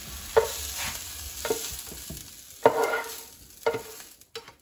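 A spatula scraping sautéed broccoli out of a frying pan onto a plate: about five short scrapes and knocks, over a sizzle that dies away as the pan, just taken off the heat, cools.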